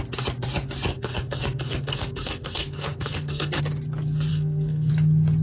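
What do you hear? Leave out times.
Hand shuffling of a Muse Tarot deck.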